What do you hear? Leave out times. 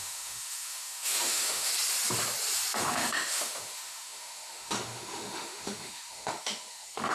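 Hot ghee tadka of browned onion and cumin seeds hitting the cooked dal in a pressure cooker pot.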